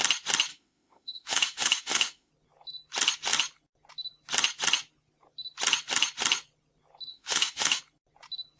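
Camera shutter sound, about seven shots at an even pace of roughly one every second and a half. Each shot is a faint high beep followed by a double click-clack.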